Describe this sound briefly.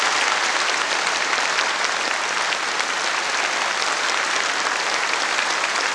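Large audience applauding.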